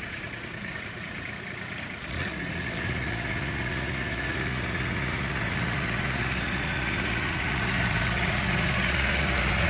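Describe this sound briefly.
Club Car Carry-All 295's diesel engine idling steadily.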